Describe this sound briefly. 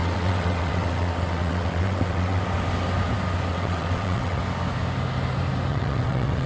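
New Holland TX64 combine harvester's diesel engine running steadily, its note shifting slightly a couple of times.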